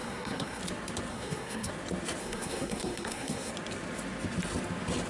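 Scattered light clicks and taps of plastic and metal parts being handled, with one sharper click about halfway through: the armature and gearbox of a Makita DDF456 cordless drill being seated into its plastic housing half.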